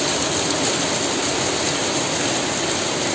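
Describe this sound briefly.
Heavy monsoon rain pouring steadily, a dense even hiss that doesn't let up.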